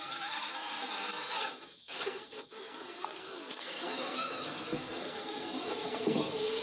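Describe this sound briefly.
Redcat Everest Gen7 RC crawler truck driving over creek rocks and wet ground. Its brushed electric motor and gear drivetrain whine and grind, rising and falling with the throttle.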